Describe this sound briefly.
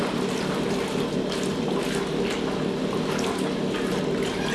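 Gear-drive top-loading washing machine running with a full tub: the agitator churns and splashes the water and a cloth around the steel drum, over a steady low hum.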